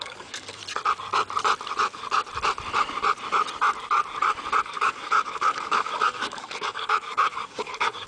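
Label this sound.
dog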